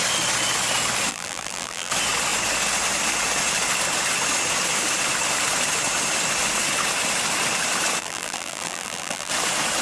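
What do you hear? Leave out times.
A steady rush of running water.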